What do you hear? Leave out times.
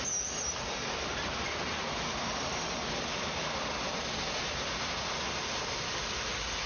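Freight train of railway tank wagons rolling past close by.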